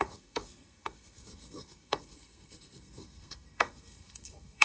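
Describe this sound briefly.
Crayon rubbed over drawing paper: faint, irregular scratchy strokes, a few of them louder.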